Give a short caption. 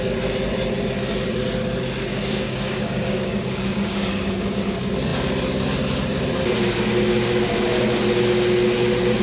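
Formula 3000 race car's V8 engine running at a steady idle, with small shifts in pitch.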